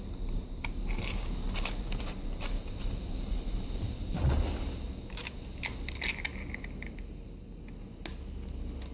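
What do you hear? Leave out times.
Small clicks and taps of hands handling an e-pipe, twisting the mouthpiece stem against the bowl.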